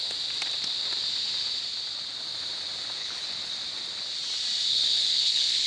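Rainforest insect chorus: a steady high-pitched buzzing hiss that swells louder about four and a half seconds in.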